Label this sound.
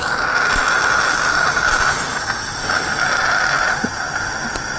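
hiss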